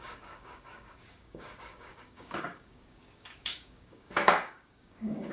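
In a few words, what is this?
marker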